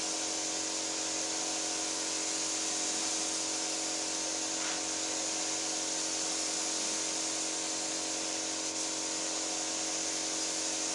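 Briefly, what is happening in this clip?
Compressed-air paint spray gun spraying car paint onto a body panel: a steady hiss of air and atomised paint, over a steady hum.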